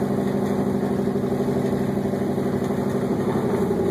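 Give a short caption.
Dodge Ram pickup's engine running steadily while towing through snow.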